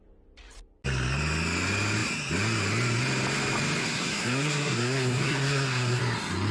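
Toyota Land Cruiser HDJ80's 4.2-litre straight-six turbodiesel revving hard under load, starting abruptly about half a second in. The revs drop and climb again several times as it pushes through deep mud.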